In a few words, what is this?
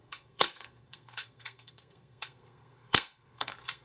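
airsoft pistol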